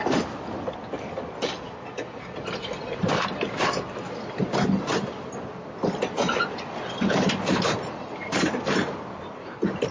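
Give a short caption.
Air horn of a Great Northern-painted EMD F7 diesel locomotive, heard from inside the cab.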